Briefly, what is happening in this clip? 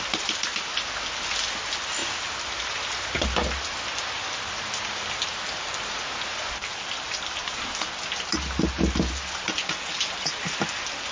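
Steady rain falling on a corrugated roof, with scattered drips and a few louder knocks.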